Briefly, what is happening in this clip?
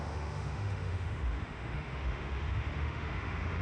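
Low, steady rumble of road traffic as cars and a fire engine drive along the road; no siren is heard.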